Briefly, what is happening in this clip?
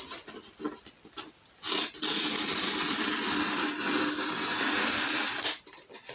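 Packing tape on a cardboard box being slit and scraped open with a pointed tool: irregular bursts of scratching and rasping on the tape and cardboard.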